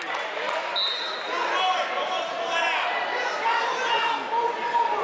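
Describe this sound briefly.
Spectator crowd in a gymnasium: many overlapping voices calling and shouting.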